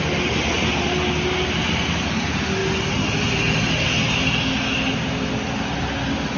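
Road traffic on a steep hill climb: a light truck's diesel engine running steadily under load, mixed with passing cars and motorbikes.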